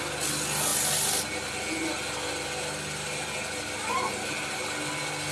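Spindle sander running with a steady hum while a Turkish horse bow's limb is pressed against its sanding drum, giving a rasping hiss in two passes: one about half a second in, lasting about a second, and another starting near the end.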